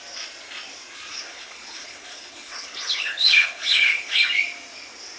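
Parakeet giving a quick run of about four short, harsh calls, loud and close, starting about two and a half seconds in, over faint high chirping in the background.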